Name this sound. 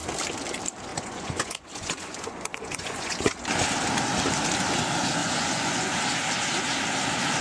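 fumarole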